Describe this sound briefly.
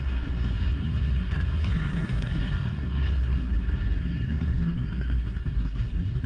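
ATV engine revved hard in a dozen or so quick surges, one after another.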